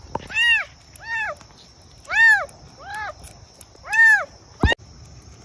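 Young kittens mewing: about six short, high mews, each rising and falling, in a quick series. A sharp click comes about four and a half seconds in, followed by one fainter mew near the end.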